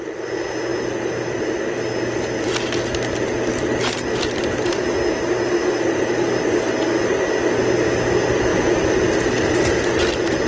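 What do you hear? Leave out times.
Toy upright vacuum cleaner running steadily over carpet, with scattered clicks and rattles as small plastic beads and sequins are sucked up into its canister.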